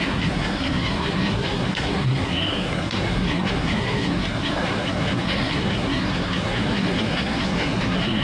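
A handheld 3D pen's filament-feed motor running while it extrudes plastic, a steady whir with a fast, even ticking from its drive. Two sharp clicks about one and a half and two and a half seconds in.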